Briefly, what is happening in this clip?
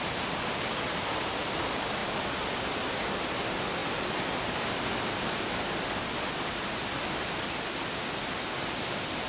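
River water rushing down through a narrow rock gorge in cascades and falls: a loud, steady, unbroken roar of white water.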